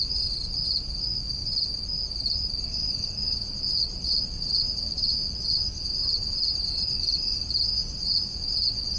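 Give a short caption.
Crickets chirping steadily, a high pulsing trill repeating at an even rhythm.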